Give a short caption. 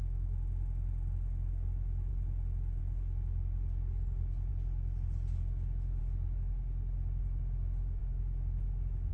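Steady low rumble of a London double-decker bus, heard from inside the upper deck: engine and road drone, with a few sharp clicks or rattles.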